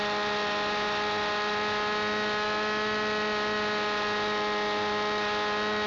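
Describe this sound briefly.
Internal-combustion engine of a model aerobatic aeroplane running steadily in flight, a constant high-pitched drone that shifts only slightly in pitch, picked up close by a camera inside the model's cockpit.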